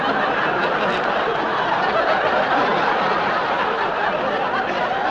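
Studio audience laughing in one long, unbroken laugh.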